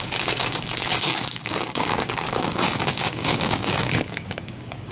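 Clear plastic wrapper crinkling and crackling in the hands as a wax tart is unwrapped. It is loudest about a second in and again near three seconds, and stops shortly before the end.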